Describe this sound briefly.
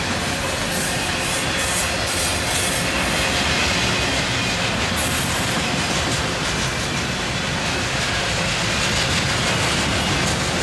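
Freight train of autorack cars rolling past steadily, wheels clacking over the rails and crossover switch.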